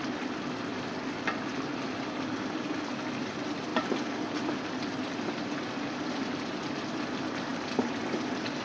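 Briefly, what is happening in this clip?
Chicken curry simmering in a pan: a steady bubbling hiss, with a few light knocks as a wooden spoon stirs it.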